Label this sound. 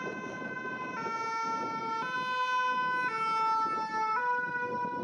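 ambulance siren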